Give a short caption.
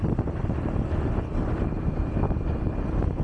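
Steady vehicle and road noise with wind buffeting the microphone, with a faint engine hum underneath.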